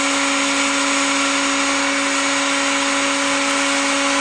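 Handheld electric heat gun running steadily: a constant motor hum at one pitch over the rush of hot air, heating PVC pipe to soften it for bending.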